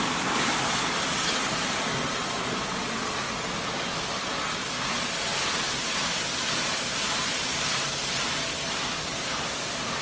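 Electric drum mixer running steadily, its motor turning a vertical steel shaft that stirs liquid in a plastic drum.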